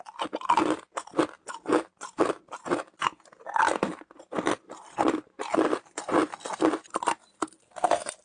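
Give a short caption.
Hard ice chunks being bitten and chewed close to a microphone: a quick, irregular run of sharp crunches, broken by a couple of short pauses.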